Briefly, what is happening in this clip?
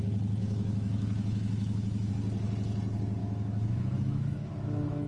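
Propeller-driven aerobatic monoplane's piston engine and propeller heard from the ground.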